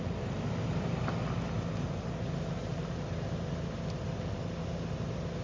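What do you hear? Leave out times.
Chevrolet 6.0L gas V8 of a pickup truck idling steadily with an even low hum.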